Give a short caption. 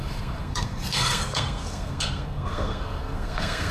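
A metal ladle stirring stock in a stainless steel pot, with irregular clinks and scrapes against the pot's sides and bottom, over a steady low hum.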